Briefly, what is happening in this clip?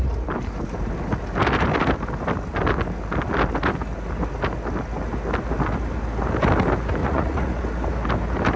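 1969 Toyota FJ40 Land Cruiser's inline-six engine idling steadily with the hood open. After a cut.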